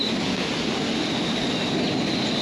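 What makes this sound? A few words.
cat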